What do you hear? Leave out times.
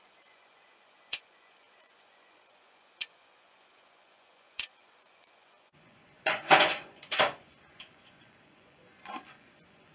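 Small metal clicks and clinks of hand tools and fittings as the rocker inspection cover is unscrewed from a BSA B31's cylinder head.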